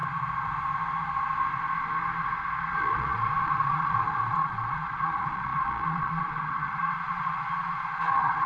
Klaipėda, Lithuania, pasangers's bridge
metallic passanger's bridge over the street. recorded with contact microphones